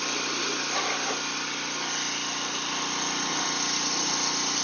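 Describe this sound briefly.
Small gas engine of a Craftsman pressure washer running steadily, with the hiss of the high-pressure water jet spraying against a snowplow blade.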